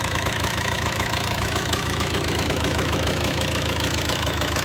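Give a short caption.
Honda MB-8 two-stroke single, bored out with a 110cc Malossi kit, idling steadily.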